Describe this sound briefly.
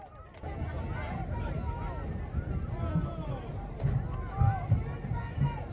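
Crowd of spectators at a football game shouting and talking over one another.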